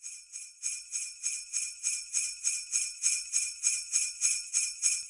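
Sleigh bells shaken in a steady rhythm, about three to four jingles a second, getting louder about half a second in.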